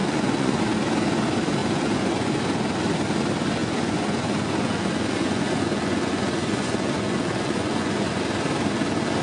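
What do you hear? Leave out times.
Helicopter in flight heard from inside the cabin: a steady, loud drone of engine and rotor.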